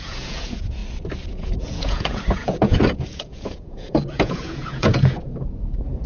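Irregular knocks and clatter aboard a small fishing boat, over a low steady rumble.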